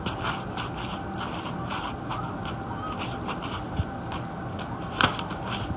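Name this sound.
paper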